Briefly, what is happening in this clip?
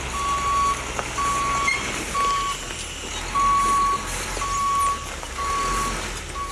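Semi tractor-trailer backing up during a three-point turn.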